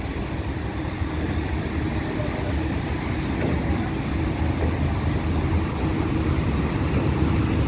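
Inland pushboat's diesel engines running under load: a steady low drone with a held hum, growing gradually louder as the boat comes closer, over the churn of its propeller wash.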